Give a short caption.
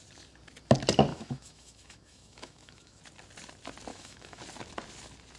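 Hands crushing and crumbling pressed cylinders of Ajax scouring powder, corn flour and baby powder, giving irregular soft crunches and the crumbling of dry powder.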